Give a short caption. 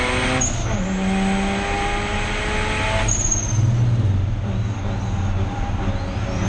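Turbocharged 13B rotary engine of a Mazda RX8 race car pulling hard through the gears.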